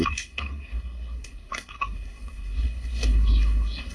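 Small birds chirping in short, repeated high calls over a steady low rumble that swells near the end, with a few sharp clicks.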